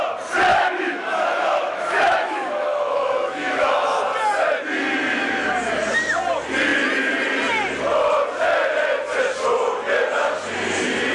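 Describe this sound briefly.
Large crowd of football fans chanting and singing together in loud, repeated phrases, with shouts rising over the mass of voices.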